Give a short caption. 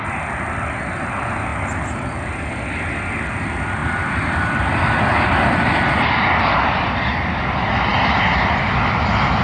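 Boeing 737-700's CFM56 jet engines on landing approach, growing steadily louder as the airliner nears, with a faint thin whine above the rushing noise.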